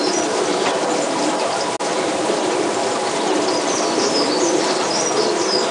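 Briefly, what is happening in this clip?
Birds chirping in scattered high twittering bursts over a steady background hum with a few held tones.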